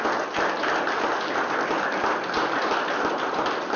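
A small group of people applauding: dense, steady hand-clapping.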